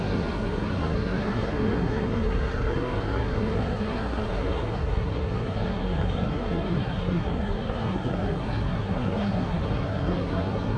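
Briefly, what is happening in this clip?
Steady noise of a motorcycle riding along: the engine's hum under constant wind rushing over the microphone.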